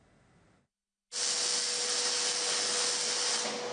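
Paint spray gun hissing steadily as a large tower-clock dial is spray-coated, starting about one and a half seconds in after a short silence, with a steady hum underneath.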